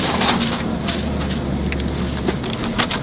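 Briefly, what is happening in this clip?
Hot frying oil sizzling steadily, with many small crackles and pops.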